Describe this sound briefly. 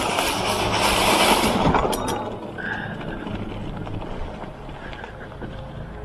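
Fat 26x4 tires of an e-bike rolling over dry fallen leaves on a trail, a continuous rustling crackle that rises and falls, over a steady low hum.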